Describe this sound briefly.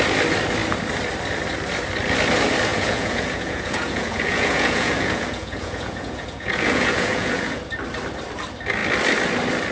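An engine running steadily.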